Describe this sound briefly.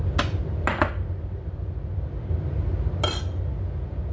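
A metal spoon clinking against a glass bowl and a ceramic plate as food is scooped and spooned out.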